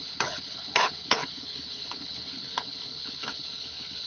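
A metal spoon scraping and knocking against a wok while stirring sliced onions and garlic frying in oil, over a steady sizzle. Several sharp knocks, the loudest within the first second and a half, then fewer and lighter ones.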